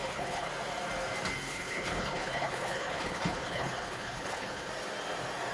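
Tineco Pure One S11 cordless stick vacuum running steadily while being pushed over a wooden floor: a constant rush of air with a faint steady whine on top.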